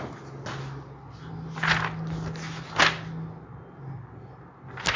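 Paper handling: a sheaf of printed pages being picked up and leafed through, heard as about four short, sharp rustles spaced a second or so apart, over a low steady hum.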